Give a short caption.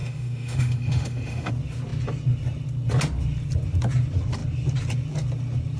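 Cloth and sponge scrubbing around the soapy tub of a top-loading washing machine, with frequent short knocks, scrapes and splashes over a steady low rumble.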